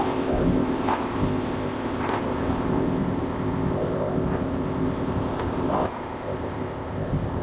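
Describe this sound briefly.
Wind buffeting the microphone over ocean surf, with the low running of boat engines mixed in and faint background voices.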